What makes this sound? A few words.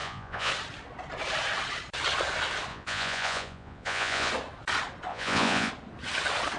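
trowel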